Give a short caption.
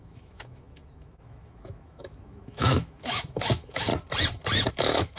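Makita cordless drill driving screws into pine boards.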